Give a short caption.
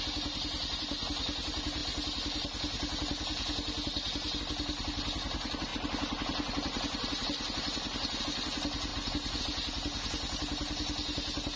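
A mobile circular sawmill runs with its belt-driven engine going steadily in a fast, even beat.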